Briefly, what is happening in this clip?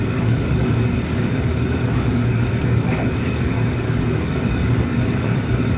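Steady low hum in a kitchen with a wok cooking on a gas stove, broken by a few sharp clicks and taps as the food in the wok is handled.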